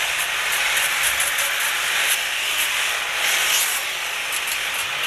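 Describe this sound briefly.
Handheld corded power tool working over a carved pine Christmas tree sculpture.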